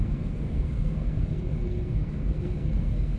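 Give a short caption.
Loud, steady low rumble inside an airliner cabin as the plane rolls down the runway just after landing: engine and wheel noise.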